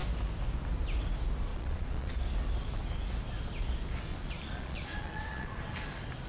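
Forest ambience: wild birds giving short, falling chirps every second or so, with a few sharp clicks and brief whistled notes, over a steady low rumble.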